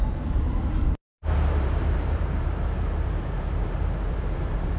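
Steady low rumble and noise of a train carriage. It drops out to silence for a moment about a second in, then resumes.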